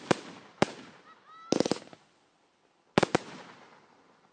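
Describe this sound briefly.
Fireworks display.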